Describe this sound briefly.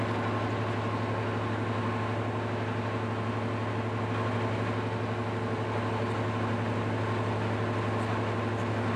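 Class 55 Deltic diesel locomotive standing with its Napier Deltic two-stroke engines running at idle, a loud, steady, deep hum.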